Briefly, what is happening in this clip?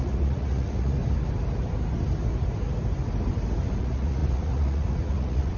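Steady rushing of a ship's churning wake water over a continuous deep rumble, with no separate events.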